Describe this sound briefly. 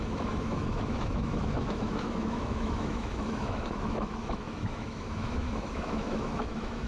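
Cannondale Moterra electric mountain bike rolling fast over a rough dirt trail: a continuous rumble of tyres and the frame rattling and clattering over bumps, with a steady low hum under it.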